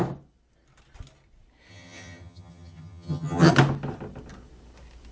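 Handling noise against the wooden dollhouse: a short knock, then a louder clunk with rubbing about three and a half seconds in, as hands, solder and soldering iron are brought in to the wire joint.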